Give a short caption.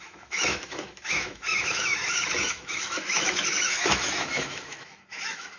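A 1/16 scale RC Toyota Land Cruiser 80 crawler's small electric motor and gearbox running in many short stop-start bursts as the model drives and climbs.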